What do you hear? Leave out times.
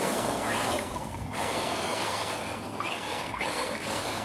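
Brushless electric 1:10 RC buggy driving hard: the motor's high whine rises and falls in bursts with the throttle, over tyre noise.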